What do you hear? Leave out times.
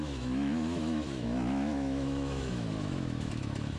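Enduro dirt bike engine riding hard, its pitch rising and falling over and over as the rider opens the throttle, shifts and backs off.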